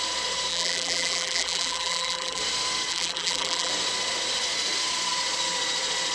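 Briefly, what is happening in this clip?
Skylark EH-1 electric RC helicopter's motor and rotor running with a steady high whine while hovering, the pitch wavering slightly.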